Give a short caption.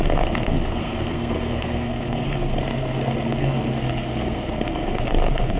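Motorcycle engine running at a steady cruise.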